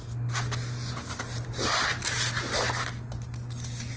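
Large paper puzzle poster rustling and rubbing as it is handled and spread out, in several bursts with the loudest about two seconds in, over a steady low hum.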